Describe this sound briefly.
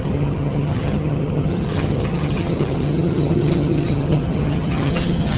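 Hamburg DT5 electric U-Bahn train rolling slowly into the terminus platform, heard from inside the car.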